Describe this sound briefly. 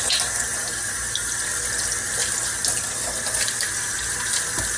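Kitchen faucet running into a stainless-steel sink, the stream splashing over hands and sudsy sponges being rinsed under it, with frequent small splashes and drips.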